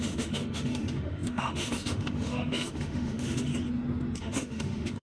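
Close-up eating sounds from a person gnawing braised sheep head: wet chewing, lip smacking and sucking as meat is pulled off the bones, with dense irregular clicks over a steady low hum. The sound breaks off abruptly near the end.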